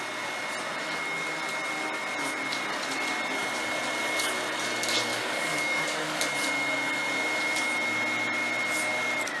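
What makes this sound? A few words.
vacuum cleaner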